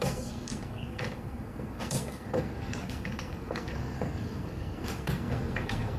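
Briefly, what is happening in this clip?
Plastic Lego bricks being pulled apart and pressed together, with bricks set down on a wooden table: irregular sharp clicks and small knocks.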